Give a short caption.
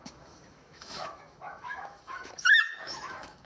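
A dog barking and yelping in a string of short calls.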